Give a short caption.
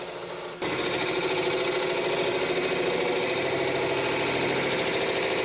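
Turning tool cutting a spinning mallee burl and epoxy resin blank on a wood lathe.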